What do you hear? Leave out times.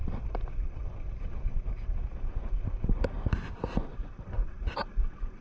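Steady wind and water noise in a small wooden fishing boat.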